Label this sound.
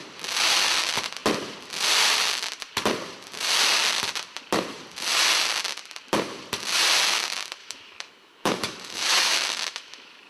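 fireworks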